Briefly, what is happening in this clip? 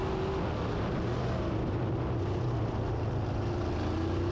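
Crate sprint car's V8 engine at racing speed, heard from inside the car.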